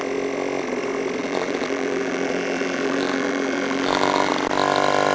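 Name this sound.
outboard motor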